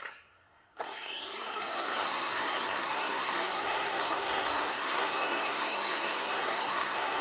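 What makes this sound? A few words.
angle grinder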